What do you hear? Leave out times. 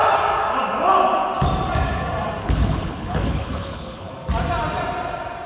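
A basketball bouncing repeatedly on a hardwood gym floor during a game, with players' voices calling out, all echoing in a large sports hall.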